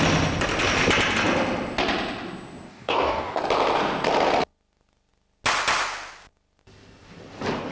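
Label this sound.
board break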